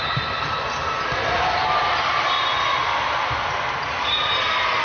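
Volleyball play on a hardwood gym court: a ball being struck and thumping on the floor a few times, with voices calling in the large, echoing hall.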